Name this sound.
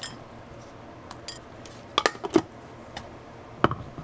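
food chopper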